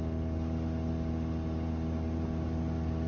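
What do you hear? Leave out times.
Motorboat engine running steadily under way, an even droning note with the rush of wind and water.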